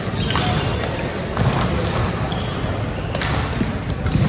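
Badminton rally: a few sharp cracks of rackets striking the shuttlecock, with brief squeaks of shoes on the hardwood court and a din of chatter in a gym hall.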